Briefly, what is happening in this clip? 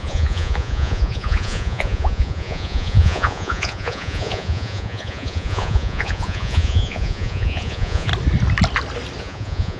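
A canoe being paddled through calm water: paddle strokes with scattered small splashes and drips over a steady low rumble.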